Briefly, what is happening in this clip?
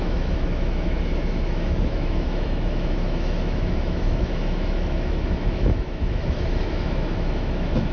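Diesel engines of a dump truck and an asphalt paver running steadily under wind buffeting the microphone, giving a loud, continuous low rumble.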